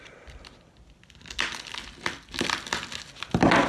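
Plastic mailer bag crinkling as it is cut and torn open with a blade. It is quiet for the first second, then come scattered crinkles and scrapes, with the loudest rip near the end.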